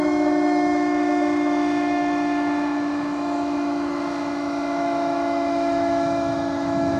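Broadmoor Hospital's escape-warning siren (siren A) on its tower, sounding a steady chord-like tone under test. The pitch holds nearly level, and the loudness sags a little midway before coming back up.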